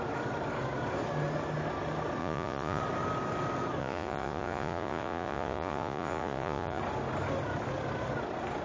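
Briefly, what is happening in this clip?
Diesel engine of a heavy container forklift running steadily under load.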